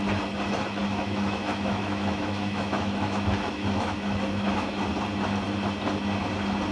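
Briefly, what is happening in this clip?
Hoover Dynamic washing machine tumbling a load in its rinse with a very high water level: the drum motor hums steadily over sloshing water and clothes.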